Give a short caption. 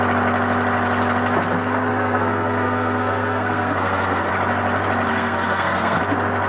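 Backhoe loader's engine running steadily as the machine digs a trench.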